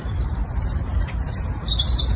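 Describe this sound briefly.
Wild birds singing in trees.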